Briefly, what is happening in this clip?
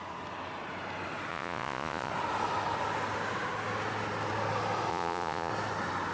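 A vehicle passing by.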